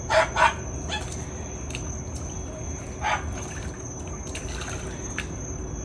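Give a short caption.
A person wading through shallow floodwater.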